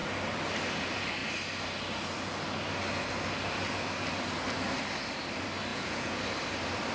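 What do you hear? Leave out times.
Caterpillar 385C excavator running as it digs and loads a dump truck, against a steady wash of city traffic noise.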